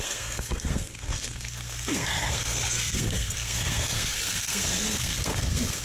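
Dry scrub burning close by, with many sharp crackles and snaps over a steady low rumble, while people shout indistinctly in the background.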